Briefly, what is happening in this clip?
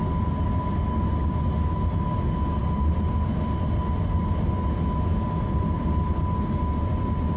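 Low-floor passenger train running along the track, heard from inside the driver's cab: a steady low rumble with a steady high whine that holds one pitch.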